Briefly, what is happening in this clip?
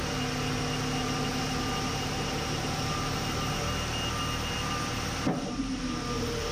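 Towbarless pushback tug running under the nose gear of a Boeing 787-9: a loud, steady mechanical drone with hums that switch in and out.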